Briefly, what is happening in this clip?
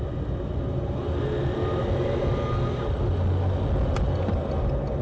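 Car engine and road rumble heard from inside the cabin as the car drives slowly.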